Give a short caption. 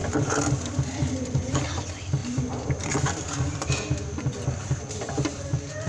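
Tamarind and jaggery chutney simmering in a pot on a gas burner, with a steady low hum and a scatter of small bubbling pops, and a few louder clicks.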